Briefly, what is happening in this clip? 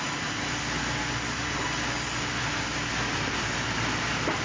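Sawmill band saw running and cutting through wood slabs fed by hand: a steady, even noise with a faint hum underneath.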